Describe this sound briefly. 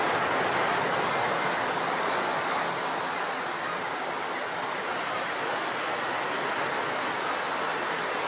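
Steady rushing noise of wind and sea.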